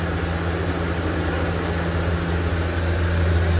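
A steady low motor hum with an even hiss over it, unchanging throughout.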